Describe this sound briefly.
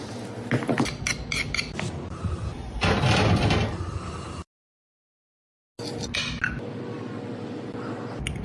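Kitchen handling sounds in several short clips separated by brief silences: irregular scraping, rubbing and clinking of metal utensils against cookware and dishes, with a few sharp taps.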